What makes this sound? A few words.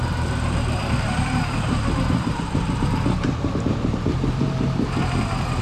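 off-road vehicle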